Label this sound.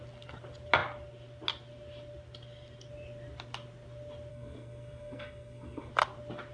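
slime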